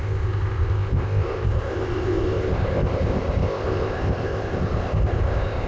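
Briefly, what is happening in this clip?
Cat 907H compact wheel loader's diesel engine running close by, its revs rising and falling several times as the machine drives and works its snowplow.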